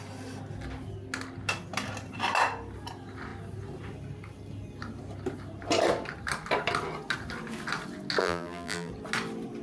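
Dishes and bowls knocking and clinking together as they are washed up by hand, in scattered irregular knocks, the loudest about two and a half and five and a half seconds in.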